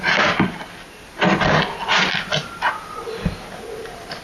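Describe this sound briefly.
A knife stabbing and slicing open a large cardboard box.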